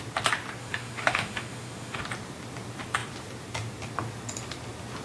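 Typing on a computer keyboard: a run of quick, irregular keystroke clicks as a filename is typed.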